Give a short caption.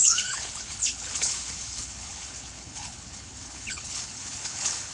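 Macaques screeching.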